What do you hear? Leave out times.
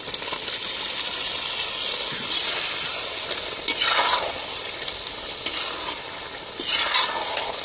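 Masala gravy bubbling and sizzling in an iron kadai as peeled boiled eggs are dropped in and stirred with a metal ladle.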